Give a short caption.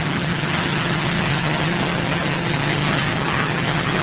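Steady road-vehicle noise: an engine and tyre rumble that stays even throughout, with no single event standing out.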